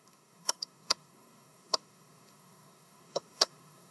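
Computer keyboard keys clicking as a name is typed: about seven sharp, separate clicks at uneven intervals, over a faint steady hum.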